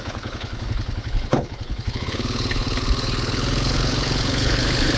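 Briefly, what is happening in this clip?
Kawasaki motorcycle engine running with a low pulsing beat as the bike rides off over grass.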